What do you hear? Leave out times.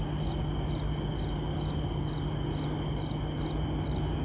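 Crickets chirping in a steady, even rhythm of repeated pulses, over a constant low hum.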